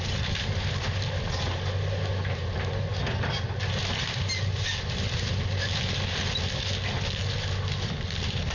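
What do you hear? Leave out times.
A Komatsu hydraulic excavator's diesel engine runs steadily while its bucket tears into a wood-frame house. Timber cracks and splinters continually, and debris crashes down, with frequent sharper cracks.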